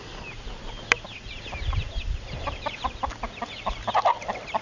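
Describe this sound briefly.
Chickens: a hen clucking in quick short notes while her chicks peep in rapid, falling high chirps, with a few sharp clicks between.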